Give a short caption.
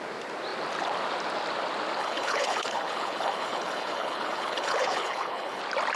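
Shallow stream water flowing steadily, with scattered sharp clicks and small splashes as hands pick freshwater marsh snails off the stones underwater and drop them into a plastic basket.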